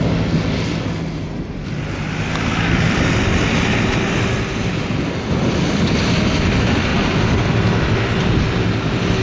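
Strong wind buffeting the microphone, with the electric pusher motor and propeller of a ZOHD Orbit 900mm flying wing droning faintly overhead, its sound rising and falling as the wing passes.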